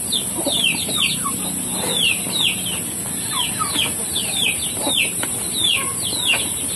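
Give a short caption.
Chicks peeping.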